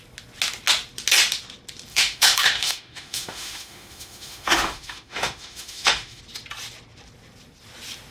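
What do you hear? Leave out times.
Hook-type strut spring compressors being handled and fitted onto a strut's coil spring: a scattered series of sharp metal clicks and clinks.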